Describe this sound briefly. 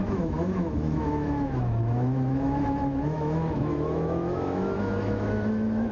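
Renault Clio FA7 rally car's engine at full effort, its note climbing and dropping again and again as the car accelerates hard and slows for corners.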